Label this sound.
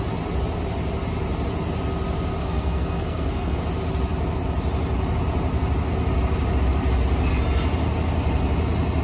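train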